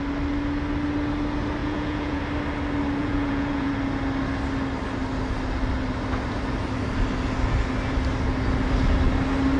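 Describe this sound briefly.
Diesel engine of a concrete mixer truck approaching, growing steadily louder as it nears.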